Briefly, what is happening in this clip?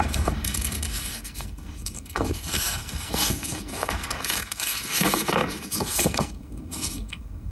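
Sheets of decorative craft paper and their packaging being handled: faint rustling and crinkling in irregular strokes, with tearing sounds.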